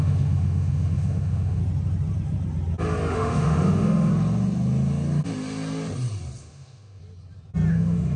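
Diesel truck engines at a drag strip, heard in edited snippets. A loud, steady engine note changes abruptly about three seconds in to engine sound rising and falling in pitch. It drops away for about a second near eight seconds, then a loud steady engine cuts back in.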